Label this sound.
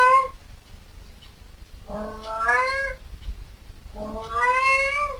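cat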